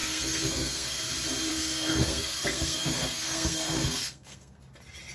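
Cordless drill with a twist bit boring a hole through the side wall of a refrigerator, running steadily with a faint high whine, then stopping a little before four and a half seconds in.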